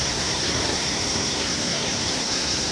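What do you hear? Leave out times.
Waterfall and whitewater rapids rushing in a rocky canyon: a loud, steady, even noise that does not change.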